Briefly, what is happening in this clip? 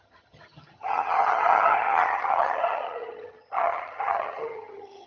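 Young tan dogs making noise while playing.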